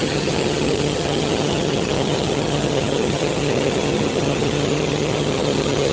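Steady low roar of wind and sea surf.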